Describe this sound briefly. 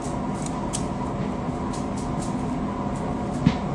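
Steady hum of a wall-mounted room air conditioner, with three faint clicks.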